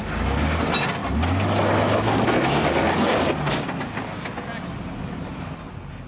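Off-road vehicle's engine revving up about a second in and held for a couple of seconds while it crawls over rocks, with crunching and knocking noise from the tyres and underside, then easing back down.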